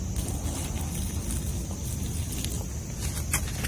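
Boiling water poured from a stainless steel kettle, pattering faintly onto weeds and concrete in sidewalk cracks, with a few light clicks about three and a half seconds in.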